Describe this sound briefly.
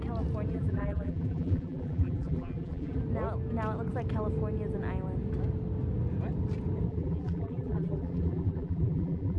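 Jet airliner cabin noise in flight: a steady low rush with a constant hum, faint voices in places.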